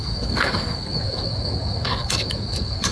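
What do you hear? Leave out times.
Steady high insect trill, likely a cricket.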